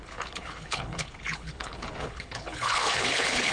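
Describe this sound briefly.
Hands turning wet leafy greens in a plastic colander, with scattered small clicks and drips.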